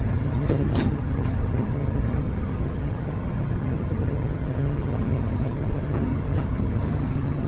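Caterpillar 320B excavator's diesel engine running steadily under load as the bucket digs into a pile of dirt. There are two sharp knocks about half a second in.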